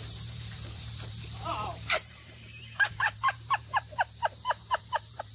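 A rapid run of about eleven short calls, each falling in pitch, about four a second, from an animal, after a single sharp knock.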